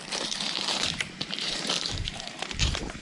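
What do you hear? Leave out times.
Conifer branches and needles rustling and scraping against a climber and his rope as he descends through a tree's crown, with many sharp crackles and snaps of twigs.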